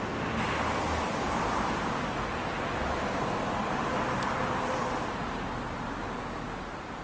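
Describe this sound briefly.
A road vehicle passing close by.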